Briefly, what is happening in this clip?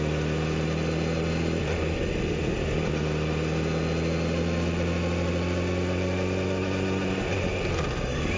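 Kawasaki Z900RS inline-four engine through a full-system exhaust, running steadily under way. Its pitch climbs slowly over long stretches and drops back several times at gear changes.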